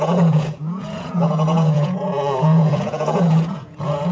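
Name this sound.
lion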